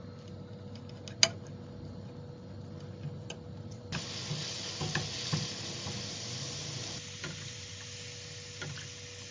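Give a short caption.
Grated carrot frying in oil in a nonstick pan.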